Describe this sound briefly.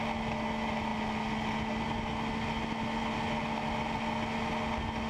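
Yamaha Viper snowmobile's three-cylinder four-stroke engine idling.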